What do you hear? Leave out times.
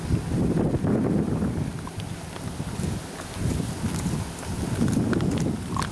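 Wind buffeting the camcorder microphone, a low rumbling that comes and goes in gusts.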